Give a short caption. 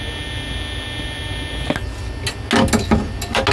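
Bell payphone handset being handled and hung up.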